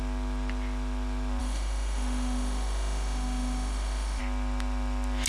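Steady electrical mains hum in the recording, a low buzz with a stack of evenly spaced overtones that holds at one level throughout.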